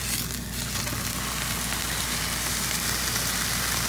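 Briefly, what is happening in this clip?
Marinated pork tenderloin searing in a hot nonstick frying pan: a steady, hissing sizzle.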